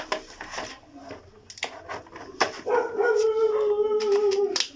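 Plastic clicks and knocks of a battery pack being pushed into a cordless drill's handle, then a loud, steady whine with a slight downward slide lasting about two seconds.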